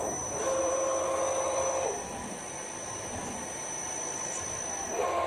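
Tormach Slant-PRO CNC lathe moving its gang tool slide, its axis drives whining over a steady hiss as the drill is brought in close to the chuck. The whine is louder for the first two seconds and again near the end, and quieter in between.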